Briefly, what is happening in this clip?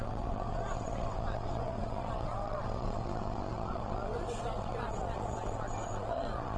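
Fire trucks rolling slowly past with their diesel engines running in a steady low rumble.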